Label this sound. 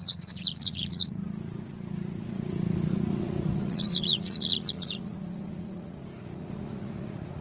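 canary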